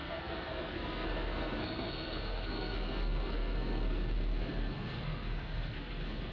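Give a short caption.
Canadian Pacific freight train headed by GE AC4400CW and EMD SD40-2 diesel locomotives.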